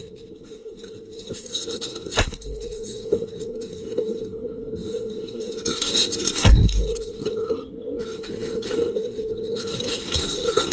Sound effects > Other
Breaking small styrofoam pieces. My cat HATES it. LOL Recorded on iPhone 16e. Placed it inside a small cookie jar with no lid for a bit of natural reverb.
Annoying, Funny, Random, Styrofoam, Sueaks